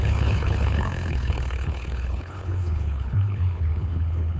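Swaraj 855 tractor's diesel engine working steadily under load, held at about 1800 rpm while pulling a disc harrow through dry soil.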